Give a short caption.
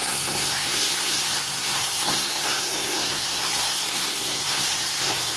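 Chopped tomato and crushed garlic frying with onions in hot oil in a clay pot, a steady sizzle as they are stirred with a spatula.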